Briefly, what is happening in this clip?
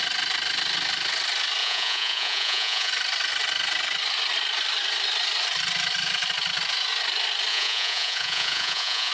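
Corded electric rotary hammer breaking rock, running steadily with a high motor whine.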